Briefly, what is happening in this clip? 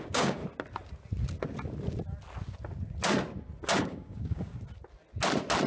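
AR-15 rifle shots fired mostly in quick pairs, about twenty shots with short pauses between pairs as the shooter moves from target to target.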